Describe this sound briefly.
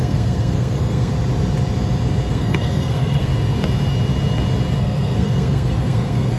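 Embraer E175's General Electric CF34 turbofan engines at takeoff power, heard from inside the cabin beside the wing: a steady, loud roar with a fan whine in several steady tones.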